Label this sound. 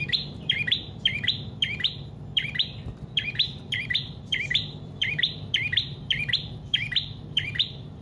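tailorbird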